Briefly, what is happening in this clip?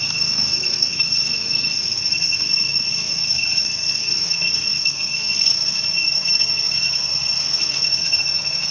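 Cicadas droning.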